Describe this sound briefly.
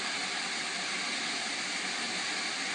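Heavy hailstorm.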